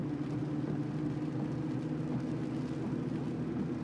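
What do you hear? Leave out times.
Steady drone of a car's engine, with road noise from the tyres on the wet road, heard inside the cabin while driving.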